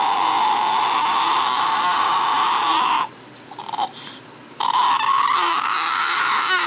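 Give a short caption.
A baby vocalizing in two long, breathy, cry-like sounds.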